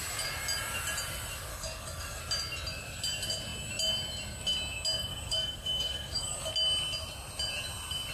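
Cowbells on grazing cattle ringing irregularly, a few short metallic rings a second.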